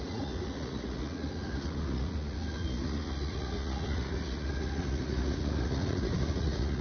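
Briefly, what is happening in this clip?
Double-stack container well cars of a Norfolk Southern intermodal freight train rolling past: a steady, loud rumble with the clickety-clack of wheels over the rail joints, and a few short high-pitched wheel squeals.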